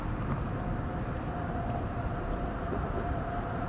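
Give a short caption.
Steady rumble of road traffic.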